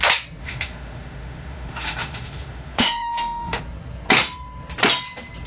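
A gun fired repeatedly at targets, about six sharp shots spread over a few seconds. Several hits are followed by a short metallic ringing, a steel target being struck.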